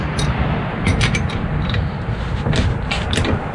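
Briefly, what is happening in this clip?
Scattered light clicks and knocks from a rebuilt VW TDI tandem pump being gripped and handled on a wooden table while its shaft is strained at by hand; the shaft is so tight after the rebuild that it barely turns.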